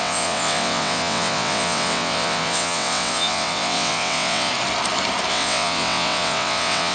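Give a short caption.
HO-scale model train running on Märklin track: a steady whirring hiss of the motor and wheels on the rails.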